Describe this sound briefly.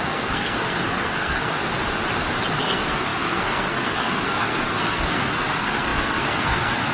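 Mountain stream rushing over rocks.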